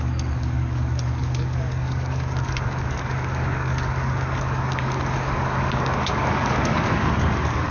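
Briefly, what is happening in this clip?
Burning trailer dolly: the fire crackling with scattered sharp pops.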